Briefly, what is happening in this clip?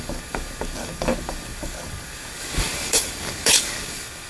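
Painting knife working oil paint on a stretched canvas: a run of small scrapes and taps.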